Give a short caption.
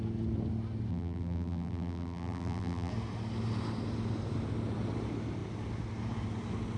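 Steady drone of a fishing boat's diesel engine running under way, over a wash of surf and wind noise.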